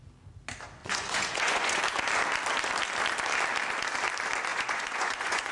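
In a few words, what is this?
applause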